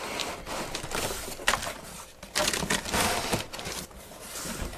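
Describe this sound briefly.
Plastic wrap crinkling and cardboard scraping as a plastic-wrapped radio is slid out of its cardboard box, in irregular rustles with short crackles and light bumps.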